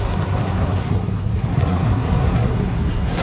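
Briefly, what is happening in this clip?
Shark Wheel skateboard wheels rolling over asphalt: a steady road rumble and hiss, with wind on the microphone.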